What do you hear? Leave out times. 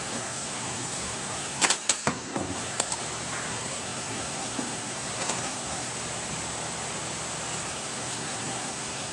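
Steady background hiss.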